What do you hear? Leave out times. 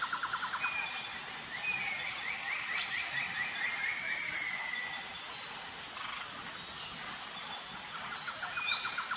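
Birds calling outdoors.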